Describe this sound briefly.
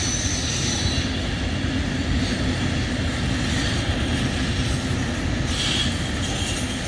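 Intermodal freight train carrying lorry trailers rolling past with a steady rumble.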